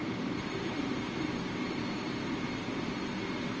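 Steady background noise of a ship's engine control room: ventilation and engine-room machinery running evenly, with faint high steady whine tones.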